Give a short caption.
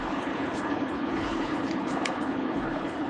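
A steady mechanical drone with a low hum running under it, and a few faint scattered ticks.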